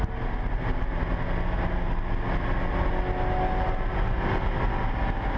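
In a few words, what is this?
race car engine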